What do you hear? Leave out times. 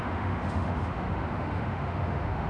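A steady low mechanical rumble with a light hiss and a few faint ticks.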